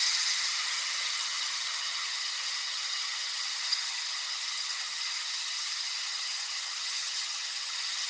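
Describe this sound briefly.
Whitewater river rapids rushing around a raft: a steady hiss of fast-moving water.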